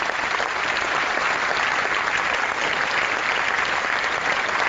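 Members of parliament applauding in the chamber: many people clapping steadily in a dense patter of claps that doesn't let up.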